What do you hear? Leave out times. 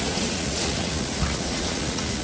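Steady rain falling, an even hiss with a few faint drop ticks.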